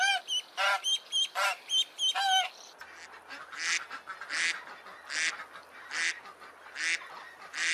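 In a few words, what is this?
waterfowl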